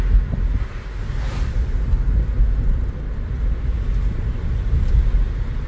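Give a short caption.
Road and engine noise heard inside a moving car's cabin: a steady low rumble, with a few brief louder moments.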